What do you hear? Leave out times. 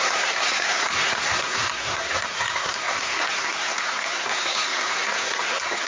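Audience applauding.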